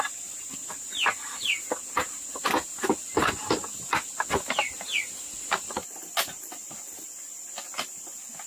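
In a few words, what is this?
knocking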